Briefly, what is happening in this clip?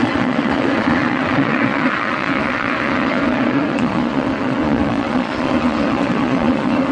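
Ride on a 7¼-inch gauge miniature train: the steel wheels of the passenger cars rolling on the rails, a steady rattling rumble with a few faint clicks.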